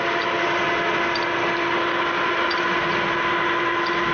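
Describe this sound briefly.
American engine lathe running under power.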